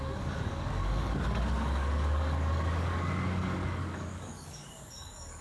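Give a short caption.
Diesel engine of an Iveco Acco side-loading garbage truck running steadily as the truck moves slowly along.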